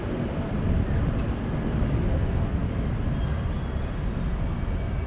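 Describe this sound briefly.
City street traffic heard from a moving car.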